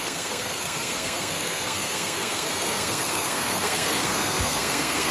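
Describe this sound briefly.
Small mountain waterfall cascading down a rocky streambed: a steady rush of falling water.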